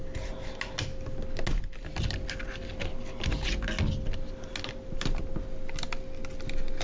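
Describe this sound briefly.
Box cutter cutting through a hard plastic blister pack, with dense irregular crackling and clicking of the plastic. A steady low hum runs underneath.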